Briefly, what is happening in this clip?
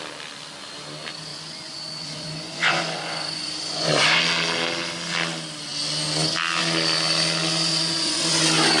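Electric RC helicopter in flight.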